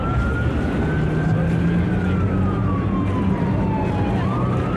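Siren wailing in a slow rise and fall, one long cycle of about four seconds, sweeping up again near the end. A steady low boat-engine drone runs underneath.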